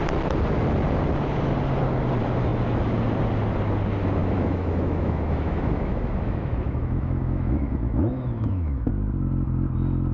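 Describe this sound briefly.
BMW sport motorcycle at speed.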